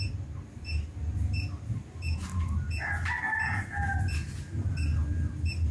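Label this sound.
rooster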